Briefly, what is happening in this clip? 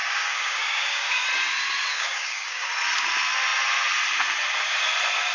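Honda Gold Wing trike's engine pulling away under acceleration, its whine rising steadily in pitch.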